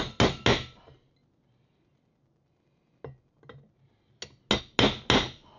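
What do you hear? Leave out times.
Hammer tapping a socket used as a driver to seat a new shaft seal in a Sherwood raw water pump housing.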